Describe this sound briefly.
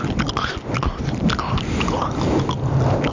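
Close-up gum chewing and mouth sounds right at a foam-covered microphone.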